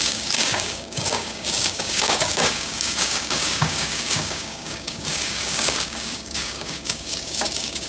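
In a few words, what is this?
bubble wrap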